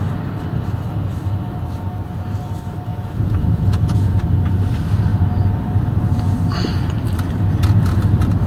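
Engine and tyre noise inside a moving car's cabin: a steady low rumble that grows louder about three seconds in.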